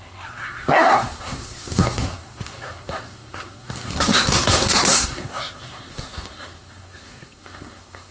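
Kelpie dog giving a loud bark about half a second in, then a flurry of scuffling and thrashing around the middle as she shakes and tears at a stuffed toy.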